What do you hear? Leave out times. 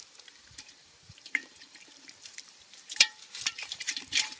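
Catfish splashing and flopping in a muddy water-filled hole, making irregular wet slaps and splashes.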